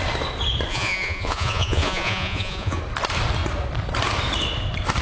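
Badminton rackets striking shuttlecocks: sharp cracks at irregular intervals, roughly one a second, ringing in a large sports hall. Short high squeaks of shoes on the court floor come in between, over a steady low rumble.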